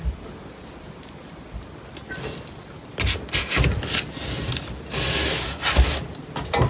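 A Fiat 126 Bis flywheel and crankshaft handled on a cardboard-covered bench. From about halfway through there are scattered metal knocks and clunks, a short scrape as the flywheel is slid off the crankshaft and laid flat, and a few more knocks as the parts are set down.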